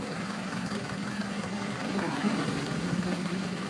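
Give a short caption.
City street traffic: a vehicle engine idling with a steady low hum, while other vehicles pass now and then.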